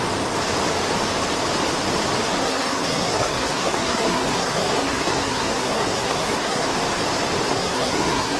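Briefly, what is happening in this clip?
A stream rushing steadily in a hiss-like flow.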